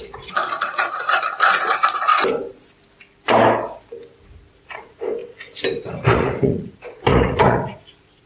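Screwdriver turning a rusted fastener on an old blowtorch's burner, a rapid grating run of clicks, then a sharp metal knock and several clinks as the burner parts are worked loose and pulled apart.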